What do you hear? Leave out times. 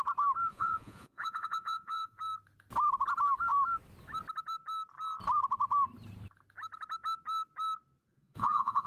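Female zebra dove (perkutut) calling.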